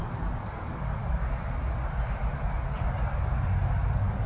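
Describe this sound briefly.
Outdoor creekside ambience.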